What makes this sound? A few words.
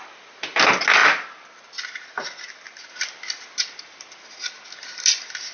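metal tools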